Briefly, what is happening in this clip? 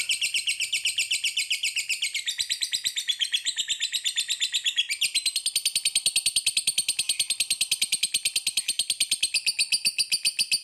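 Lovebird giving separate sharp chirps that grow fainter.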